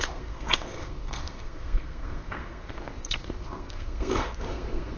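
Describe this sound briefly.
Close-up eating of a soft packaged cheese cake: bites and chewing with small wet clicks.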